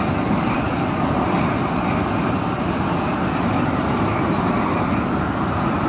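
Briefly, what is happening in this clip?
Tractor engine running with the propane burners of a tractor-mounted flame weeder lit.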